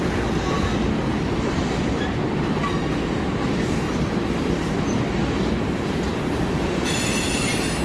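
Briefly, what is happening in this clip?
Freight cars rolling past: a steady rumble of steel wheels on rail.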